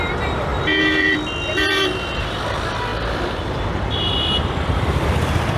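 Busy intersection traffic with motorcycles, scooters and auto-rickshaws running past and a steady engine rumble. Vehicle horns honk twice, about a half and one and a half seconds in, and a higher-pitched horn beeps briefly later on.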